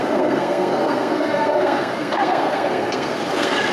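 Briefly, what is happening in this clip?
Steady distant rumble of an MC-21-300 airliner's Pratt & Whitney PW1400G geared turbofan engines in flight.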